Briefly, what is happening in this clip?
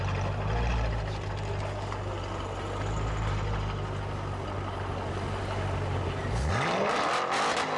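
Audi RS6 DTM's twin-turbo V8 with a Milltek exhaust idling with a deep, steady burble.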